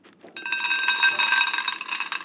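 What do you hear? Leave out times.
Dry dog kibble poured from a plastic container into stainless steel bowls: the pellets clatter on the metal and set the bowls ringing. This comes as two pours.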